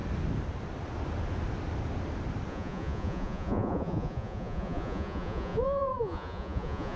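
Wind rushing over the camera's microphone during a speed-wing flight, a steady loud buffeting. About five and a half seconds in, a short pitched sound rises and falls once over about half a second.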